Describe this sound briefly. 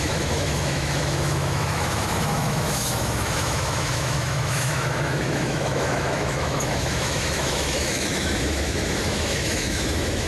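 A freight train's cars rolling past close by: steady wheel-on-rail rumble with the clickety-clack of wheels over rail joints.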